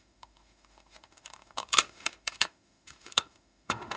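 Hands handling a plastic toy treasure-chest container and a nail polish bottle: a run of sharp clicks and taps. The loudest clicks come about two seconds in, with a few more near the end.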